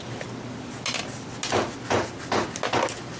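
A string of light, sharp clicks and taps, about eight to ten in irregular rhythm, starting about half a second in: small hard objects being handled and tapped.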